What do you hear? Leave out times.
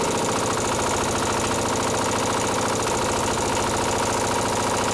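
Cold diesel twin motorcycle engine cranked by an electric starter that the owner suspects is weak.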